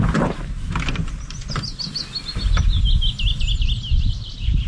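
A songbird singing one long, fast trill of repeated notes that slides down in pitch over about three seconds, over a low background rumble. A few soft knocks come just before it.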